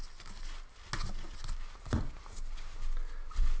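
Trading cards being flipped through in the hands: soft cardstock sliding and rubbing, with two light taps about one and two seconds in.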